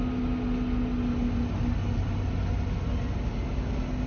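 Volvo B9R coach's rear-mounted six-cylinder diesel and running noise heard from inside the passenger saloon while under way: a steady low drone with a constant hum.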